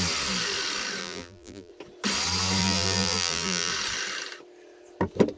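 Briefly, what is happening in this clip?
Corded jigsaw cutting a slot in a softwood board.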